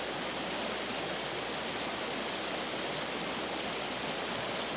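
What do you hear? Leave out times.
Flowing water rushing steadily, an even noise without breaks or distinct splashes.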